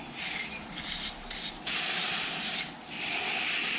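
A small rag wiping boiled linseed oil onto a wooden saw handle: a series of faint rubbing strokes, a few short ones and then two longer ones in the second half.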